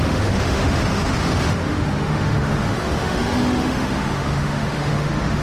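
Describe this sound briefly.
Road traffic: cars passing close by over a steady engine rumble.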